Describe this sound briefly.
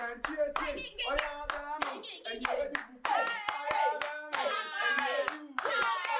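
Hands clapping in a quick, steady rhythm while voices sing along.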